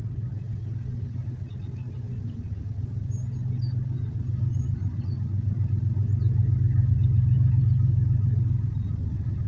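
A low, steady mechanical rumble like a running engine, swelling to its loudest a little past the middle and easing off again.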